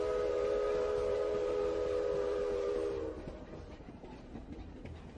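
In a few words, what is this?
train whistle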